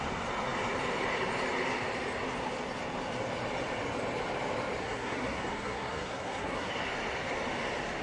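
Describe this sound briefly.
Freight train of covered sliding-wall goods wagons rolling steadily past on steel rails, the wheels making a continuous rumbling, rattling noise.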